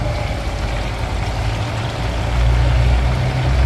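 Chicken pieces deep-frying in a large wok of hot oil, the oil sizzling with an even hiss, over a steady low rumble.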